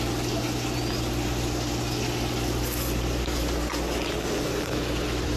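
Steady low machine hum with no speech, and a couple of faint taps as plastic fish bags are handled about three and three and a half seconds in.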